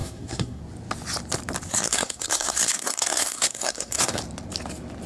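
Stiff trading cards being flipped through and slid against each other by hand: a run of small clicks and snaps, with a denser papery rustle in the middle.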